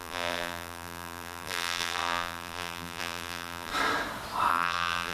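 A man breathing hard under exertion during a workout, with about four forceful, audible breaths. The strongest comes about one and a half seconds in and another near the end.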